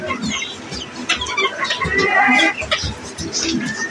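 Mottled bantam chickens clucking as they feed, with a louder run of calls a little past two seconds in.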